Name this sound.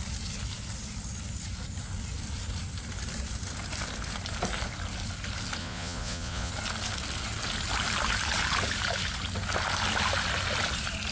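bicycle tyres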